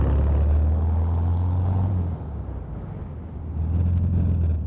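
Car engine running while driving, a loud steady low drone with road noise; the engine note drops away about two seconds in and picks up again near four seconds.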